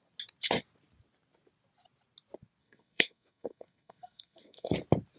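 Plastic-wrapped insulation batts being pulled apart and torn out by hand: irregular short crinkles and rustles, with louder ones about half a second in and near the end.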